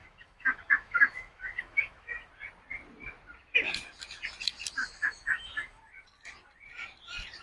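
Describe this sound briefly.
Birds chirping and calling in a busy, overlapping chatter.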